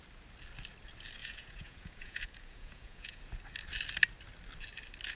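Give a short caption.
Hands handling small fishing tackle: light clicks, scrapes and rustling from a plastic tackle box, a hook and a plastic bait packet.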